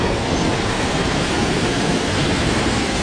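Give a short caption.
Merced River whitewater and waterfall: a loud, steady roar of rushing, falling water.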